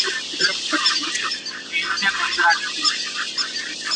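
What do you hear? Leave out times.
A large herd of wildebeest calling: many overlapping short, nasal grunts and honks, a dense chorus with no pause.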